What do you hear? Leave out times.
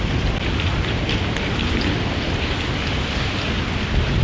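Steady rain falling on wet pavement and standing water, with a low rumble underneath and a few faint scattered ticks of drops.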